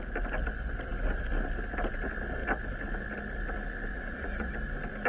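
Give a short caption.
Engine and running noise of an off-road vehicle driving slowly along a rutted dirt track: a steady rumble with a constant whine over it, broken by occasional knocks as it goes over bumps.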